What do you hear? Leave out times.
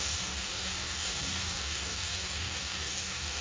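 Thin ground-beef patty sizzling steadily in a hot, oiled griddle pan, as its first side finishes cooking.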